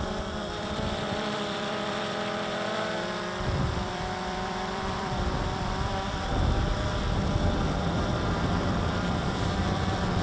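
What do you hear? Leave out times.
DJI Phantom 2 quadcopter's four motors and propellers whirring steadily as heard from its onboard camera, several tones drifting and wavering in pitch as the motors speed up and slow down to hold and turn the drone.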